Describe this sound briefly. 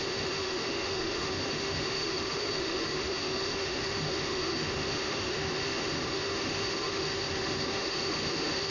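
Space Shuttle solid rocket booster burning during ascent, heard through a camera mounted on the booster itself.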